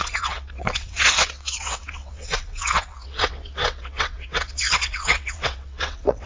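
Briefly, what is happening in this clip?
Ice being bitten and chewed close to a clip-on microphone: clusters of sharp crunches, the hard frosted ice cracking between the teeth, with short gaps between bites.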